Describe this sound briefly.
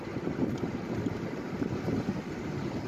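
A car driving at road speed: a steady rumble of tyre and engine noise, with uneven wind buffeting on the microphone.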